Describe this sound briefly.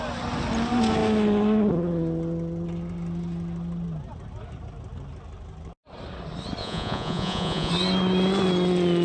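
Rally cars on a gravel special stage: an engine revving hard.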